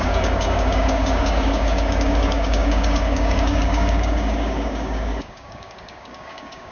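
Class 67 diesel locomotive passing close by under power: a loud, steady engine rumble with a rapid, even ticking over it. The sound drops sharply about five seconds in as the locomotive moves away, leaving a fainter rumble.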